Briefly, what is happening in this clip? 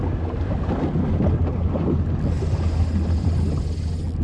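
Wind buffeting the microphone and sea water around a small boat, a steady rumbling hiss.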